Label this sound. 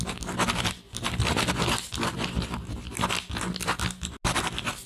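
pen writing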